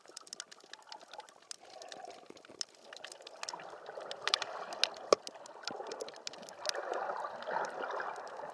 Valle del San Lorenzo, Italien - San Lorenzo al Mare - At the head of the groyne, under water recording with contact mic
Contact mic attached to a bottle, about 1m submerged, throwing pebbles into the water. Mono recording.
[Hi-MD-recorder Sony MZ-NH900, contact mic by Simon Bauer]
Costarainera IM, Italy, August 2015